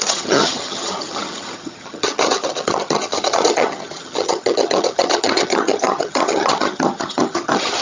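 A hand-held stone flake slicing through buckskin: a run of short, quick scratchy cutting strokes starting about two seconds in.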